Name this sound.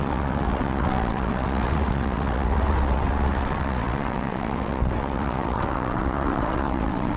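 traffic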